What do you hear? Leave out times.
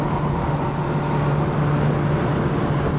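Inside the cab of a 1969 Subaru 360 van cruising at about 55 mph. Its small air-cooled two-stroke twin runs at a steady speed under road and wind noise, making an even drone that does not change.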